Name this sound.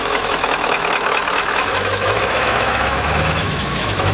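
diesel truck engine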